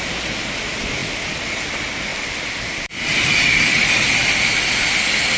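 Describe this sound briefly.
Heavy monsoon rain falling steadily, with the hiss of tyres on the wet road.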